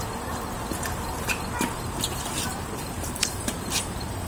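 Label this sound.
toy car washing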